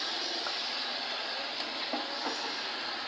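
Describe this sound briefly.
Pork spare ribs sizzling in a hot, steaming pan with a steady hiss, stirred with a spatula that scrapes and clicks against the pan.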